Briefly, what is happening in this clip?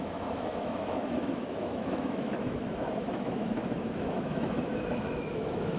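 Nankai 6000 series stainless-steel electric train running past on a curve and slowing into a station, with a dense rumble of wheels on rail.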